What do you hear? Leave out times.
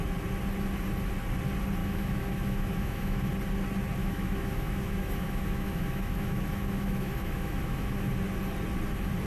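Steady low hum and hiss of background noise.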